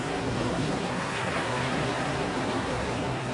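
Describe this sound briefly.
A loud, steady rush of water, like heavy sea surf.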